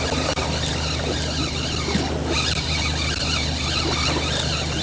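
Fishing boat's engine running steadily: a low even hum under a steady haze of wind and water noise.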